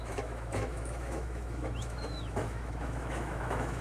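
Volvo EW130 wheeled excavator's diesel engine running steadily under load as it breaks into a masonry wall, with scattered knocks of rubble and twice a brief high squeal.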